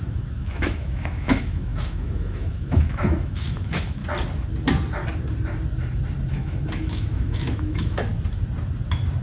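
Irregular metallic clicks and clinks of a hand tool working on a car's front disc brake caliper, with a denser run of sharper clicks about four to five seconds in.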